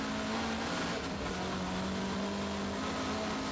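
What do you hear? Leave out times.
Volvo 240 rally car's engine heard from inside the cabin, driven hard, its pitch stepping up and down with throttle and gear changes, over loud tyre and road noise.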